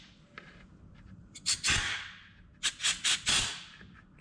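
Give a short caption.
Compressed-air blow gun fired in a series of short hissing blasts, some in quick clusters, into the ports of a Keihin carburetor from a 2016 Suzuki RM85 two-stroke dirt bike. The air is blowing out the main jet, needle jet and air screw passages to clear oil residue during a carb clean.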